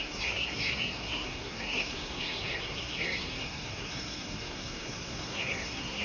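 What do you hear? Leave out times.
Outdoor ambience of small birds chirping in quick clusters that come and go, over a steady high-pitched insect drone and a soft hiss.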